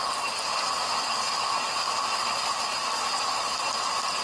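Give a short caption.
A dishwasher in its wash cycle, heard from inside the tub: a steady rush of water spraying against the racks and walls, with a few sharp ticks. The spray arms are clogged and not spinning.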